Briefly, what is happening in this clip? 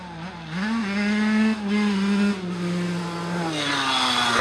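Single-cylinder two-stroke engine of a Suzuki RM 80/85 motocross bike being ridden hard, its pitch climbing through each gear and dropping off again and again as the throttle opens and closes.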